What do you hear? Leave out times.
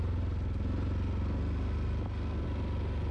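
ATV (four-wheeler) engine running steadily while riding, with a strong low hum that holds throughout.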